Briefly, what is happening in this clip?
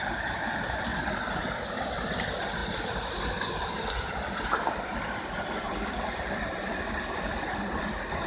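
Steady rush of a small waterfall pouring into a river pool.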